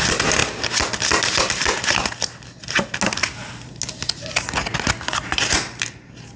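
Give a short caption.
Tarot cards being shuffled by hand.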